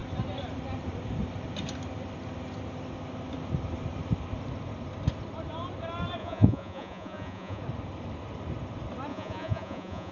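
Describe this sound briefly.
Engine of a truck-mounted crane running steadily, with faint voices calling now and then and a few sharp knocks.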